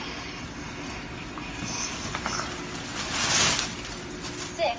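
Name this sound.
tissue paper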